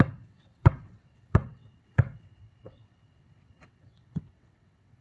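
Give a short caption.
Basketball bouncing as it is dribbled.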